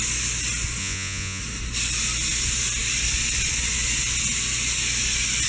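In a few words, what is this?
robot motor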